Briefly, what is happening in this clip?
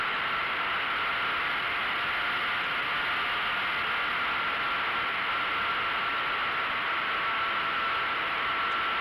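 Model airplane's motor and propeller running steadily, with a steady whine over loud wind rush on the onboard microphone.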